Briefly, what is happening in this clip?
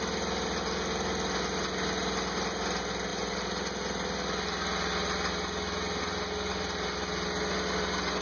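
Mercruiser 5.7-litre V8 sterndrive engine running steadily with a knock, which the owner cannot trace: it persists after new spark plugs, a new distributor cap and a timing adjustment.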